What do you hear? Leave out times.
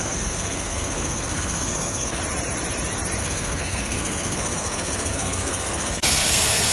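Insects droning steadily over an even background hiss in hillside forest.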